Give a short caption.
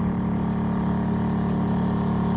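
Boat motor running steadily at cruising speed, a constant low drone that holds the same pitch throughout.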